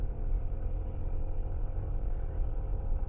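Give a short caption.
Yamaha NMAX scooter's single-cylinder engine running steadily under load on a steep uphill climb, over a steady low rumble.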